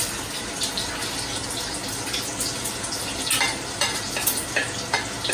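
Ham and garlic frying in a skillet with a low, steady sizzle. In the second half come several light clicks and taps as chopped onion is scraped off a plate with a spatula into the pan.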